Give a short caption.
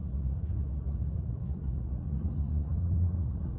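Steady low outdoor rumble throughout, with a few faint ticks above it.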